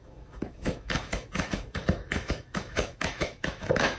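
A deck of oracle cards being shuffled by hand: a quick run of light card slaps and clicks, several a second, starting about half a second in.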